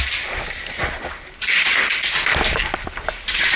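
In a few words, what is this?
clothing rustle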